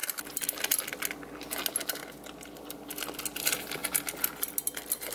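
A Pembroke Welsh corgi puppy eating dry kibble from a stainless steel bowl: rapid, irregular crunching and clicking of kibble against the metal.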